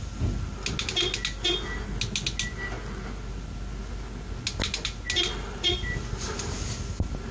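Light clicks in three quick runs, a little like typing, and one sharp knock near the end.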